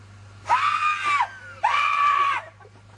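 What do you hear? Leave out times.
A young man screaming over and over in a high-pitched voice.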